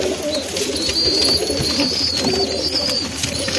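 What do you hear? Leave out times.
A loft full of domestic pigeons cooing continuously in overlapping low calls, with a thin high chirping repeating over them and occasional short knocks.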